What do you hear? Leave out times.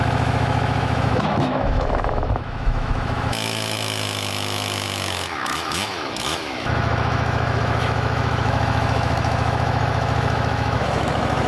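Wood-Mizer LT15 portable bandsaw mill running.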